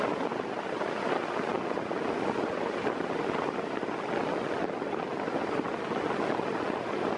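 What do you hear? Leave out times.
Mondial Maxi Power Black 140 W 40 cm fan running at top speed: a steady, loud rush of air. The owner puts the noise down to air forcing its way through the fan's narrow-slatted, old-design grille.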